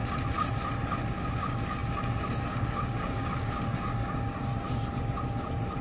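Diesel-electric locomotives idling: a steady low engine hum with a constant whine, and a light mechanical ticking about three times a second over it.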